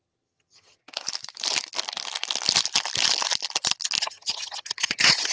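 Foil wrapper of a baseball card pack crinkling and crackling as it is handled, starting about half a second in and continuing steadily.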